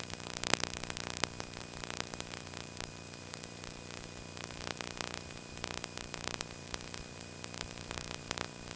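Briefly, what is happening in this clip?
Steady electrical hum with an even hiss and scattered faint clicks, unchanging throughout: the noise floor of an old transfer, with no game sound in it.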